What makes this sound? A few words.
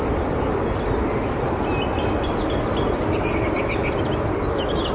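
jet airliner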